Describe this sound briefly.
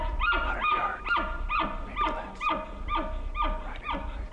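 Elk bugle.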